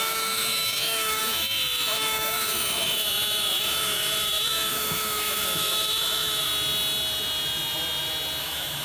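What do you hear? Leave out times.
Electric motor and propeller of a small RC foam aerobatic plane whining steadily while it hangs on its prop close by. The whine fades as it flies away.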